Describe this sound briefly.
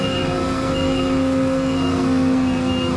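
Volvo 235EL excavator's diesel engine running steadily under load.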